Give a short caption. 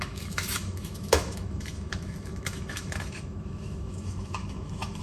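A drink being made in a glass on a kitchen counter: liquid into the glass, with a few sharp clinks and knocks of glass and bottle being handled.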